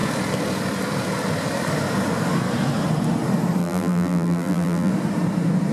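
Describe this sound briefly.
2016 E-One Cyclone II fire engine's diesel engine running as the truck pulls away and drives off, slowly getting louder.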